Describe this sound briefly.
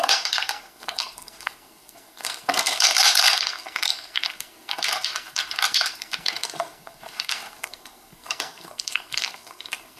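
A corgi eating dry kibble from a plastic puzzle feeder.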